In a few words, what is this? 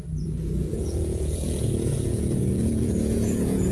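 vehicle engine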